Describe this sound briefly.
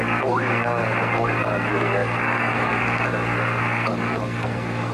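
Steady drone of a Beechcraft A36 Bonanza's piston engine and propeller, heard inside the cabin in cruise.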